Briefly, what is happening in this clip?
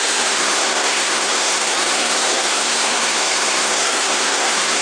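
Waterfall rushing steadily: an even hiss of falling water that does not change.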